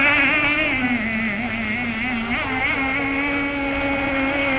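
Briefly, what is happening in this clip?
Small 3.5 cc two-stroke nitro engine of a radio-controlled boat running at high revs: a high, buzzing whine whose pitch wavers as the boat runs across the water.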